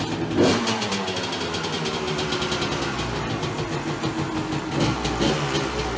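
Kawasaki KX250's single-cylinder two-stroke engine catching on the kickstart and running for the first time after a rebuild. It is revved about half a second in, then settles to a fast, uneven run with smaller throttle blips.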